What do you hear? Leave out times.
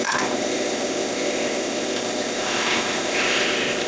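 Micrometer ratchet clicking a few times, the last a quick run of clicks, as it closes on a turned steel shaft to take a diameter reading. A steady hum underneath.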